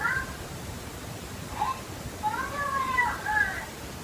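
A small child's faint, high-pitched voice coming through a baby monitor's small speaker, in a few short gliding phrases, the longest near the end.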